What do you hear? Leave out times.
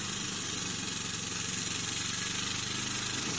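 Ferrari 95RS compact tractor's Lombardini 40 hp diesel engine running steadily under load, driving a PTO-driven Alfagri brush cutter that is chopping through reeds.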